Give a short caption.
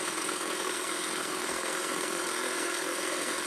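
Vintage McCulloch 250 two-stroke chainsaw engine running at a steady speed, with no revving.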